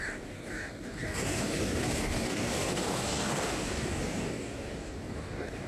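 Small waves on a calm sea breaking and washing up a sandy beach. The wash swells to its loudest about one and a half seconds in, then eases off. Two short bird calls come near the start.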